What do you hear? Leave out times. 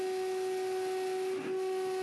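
Train running along the track with a steady rumble.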